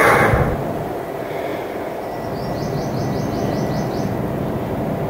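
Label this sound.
breath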